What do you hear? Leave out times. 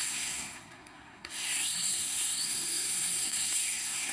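Toy RC helicopter's small electric motors whirring as its coaxial rotors spin while it is held in the hand.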